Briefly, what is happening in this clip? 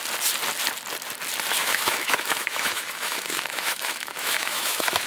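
Packaging crinkling and rustling as hands handle and open it, a dense run of small crackles and clicks.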